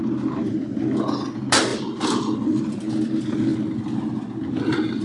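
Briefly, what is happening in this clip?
Steady low machine hum, like an engine running, from concrete work on a building site.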